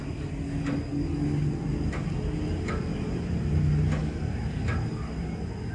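Pendulum escapement of a weight-driven Junghans grandfather clock ticking steadily, about one sharp tick every three quarters of a second.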